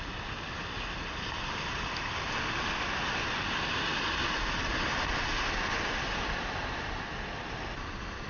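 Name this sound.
river water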